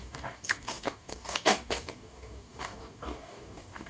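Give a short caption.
Close-miked chewing and biting of spicy noodle soup with squid, chili and bok choy.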